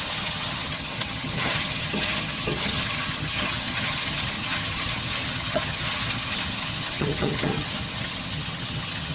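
Minced pork and diced carrots sizzling steadily in a nonstick wok as a spatula stirs and scrapes through them, with a few light spatula clicks against the pan.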